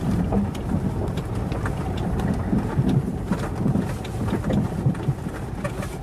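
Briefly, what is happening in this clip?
Land Rover Freelander engine running and driving, heard from inside the car.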